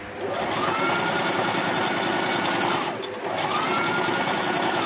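Electric home sewing machine stitching at speed, its motor whining up as it starts and down as it stops. It pauses briefly about three seconds in, then runs again.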